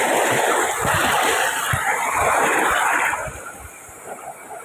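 Shallow seawater splashing and sloshing around a small boat and a fishing net. It is loud for the first three seconds or so, then dies down near the end.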